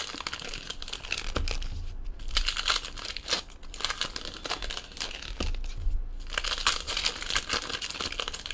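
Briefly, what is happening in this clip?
Baseball card packs being torn open by hand, their wrappers crinkling in irregular spells with short pauses, with a few low thumps.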